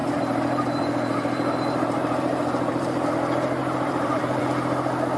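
Ride-on miniature locomotive's engine running steadily as the train rolls along its track: a steady low hum over a rumbling noise.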